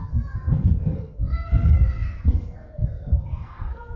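Indistinct voices talking, a child's voice among them, over frequent low bumps and thumps.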